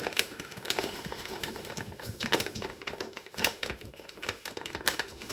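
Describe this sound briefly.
Irregular scratching and clicking as coloured material is scraped out of a small palette into a plastic bag, with the thin plastic bag crinkling.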